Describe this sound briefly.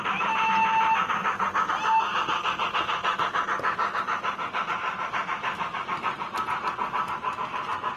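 Model steam locomotive's DCC sound decoder playing steady, rapid exhaust chuffs through the loco's small speaker as it runs.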